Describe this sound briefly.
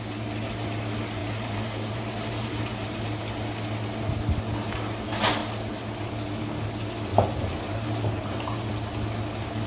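Potatoes and chicken koftas frying in masala in a non-stick kadai, a steady sizzle.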